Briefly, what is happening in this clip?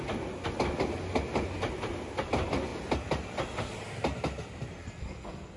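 Tobu 350-series limited express electric train passing through a station without stopping. Its running noise swells as it comes close.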